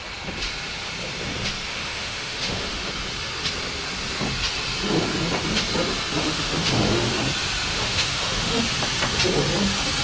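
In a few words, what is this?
steam locomotive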